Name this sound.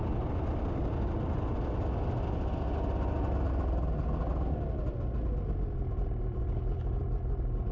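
snowmobile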